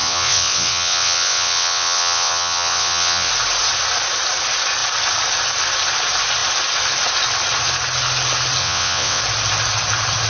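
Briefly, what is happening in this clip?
Catla fish head pieces sizzling steadily as they shallow-fry in hot oil in a kadai.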